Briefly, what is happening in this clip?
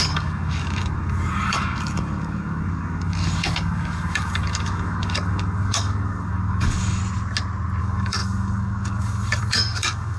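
Irregular sharp metallic clinks and creaks, about ten in all, of tools and exhaust parts being handled while a motorcycle exhaust is being fitted, over a steady low hum.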